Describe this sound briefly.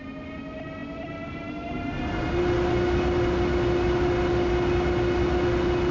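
Electric-locomotive running sound from the Märklin model's mfx+ sound decoder, imitating a BR 185.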